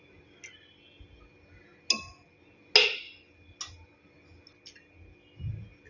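A metal utensil clinking against an aluminium pressure cooker: a few sharp clinks, the two loudest about two and three seconds in, with a soft thud near the end over a faint steady hum.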